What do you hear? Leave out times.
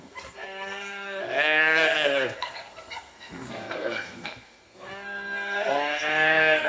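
Gaur calf bawling in distress while dholes attack it.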